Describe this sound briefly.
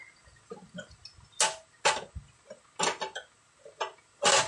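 Irregular clicks, clinks and knocks of hand tools and small screws against a sheet-metal enclosure being handled and assembled.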